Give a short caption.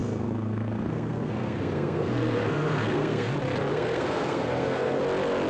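Racing motorcycle engine running hard at high revs, its note rising and falling without a break.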